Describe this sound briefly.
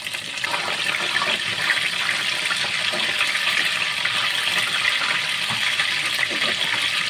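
Hot oil sizzling and crackling as besan-battered, mince-stuffed chili pakoras deep-fry in a kadai.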